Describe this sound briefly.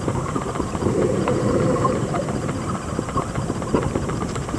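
Underwater sound picked up by a camera held below the surface: a continuous crackle of small clicks and ticks.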